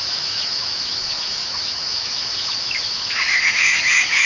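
A steady, high-pitched insect drone. About three and a half seconds in, a bird joins with a run of short repeated notes, about four a second.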